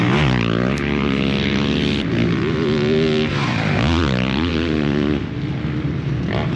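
Yamaha YZ450F's single-cylinder four-stroke engine being ridden hard, revving up and down over and over as the throttle opens and closes.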